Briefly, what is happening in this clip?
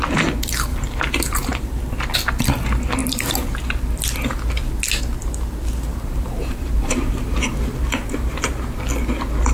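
Close-miked chewing of a Freddi Dark Dolcetto chocolate-coated sponge mini cake.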